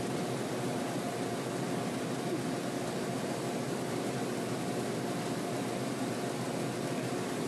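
Steady room tone: an even hiss with a faint low hum from ventilation, unchanging throughout, with a couple of faint soft clicks.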